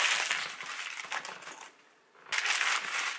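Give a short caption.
A wood-burning stove being cleared and laid for a fire: light scrapes and knocks of a tool and wood against the firebox.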